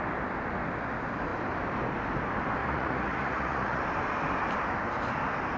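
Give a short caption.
Steady rush of wind on the microphone mixed with road and traffic noise while riding along a busy street.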